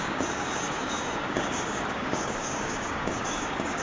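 A pen stylus writing on an interactive display board: a run of short, faint scratchy strokes as a word is handwritten.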